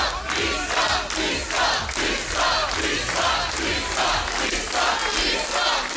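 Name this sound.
crowd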